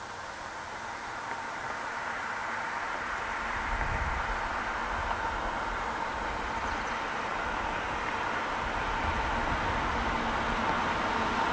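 Chevrolet 305 Tuned Port Injection V8 (LB9) with a Lunati Voodoo flat-tappet cam, heard from the roadside as the third-gen Camaro drives toward the microphone. It grows steadily louder as the car approaches, with a brief deeper surge about three and a half seconds in.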